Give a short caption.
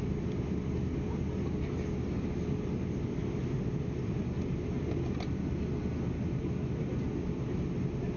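Cabin noise inside an Airbus A350-900 taxiing, its Rolls-Royce Trent XWB engines at low taxi thrust: a steady low rumble with a few faint clicks.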